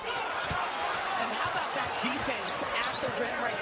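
Basketball game sound on a hardwood court: a ball dribbled in repeated strikes and sneakers squeaking, over a steady murmur of arena crowd voices.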